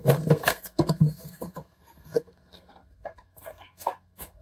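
Scattered clicks and rubbing of hard plastic as hands work the back of a car headlight assembly around its round plastic dust cap.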